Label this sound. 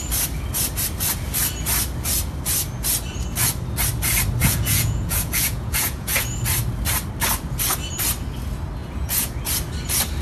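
spray can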